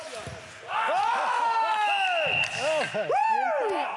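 Several men shouting and calling out over one another during a hockey game, loud from about a second in, with a few low knocks of stick or puck before that.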